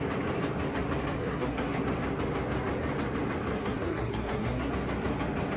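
Chaff cutter running and chopping green fodder: a steady, loud mechanical clatter with a rapid, even chopping rhythm.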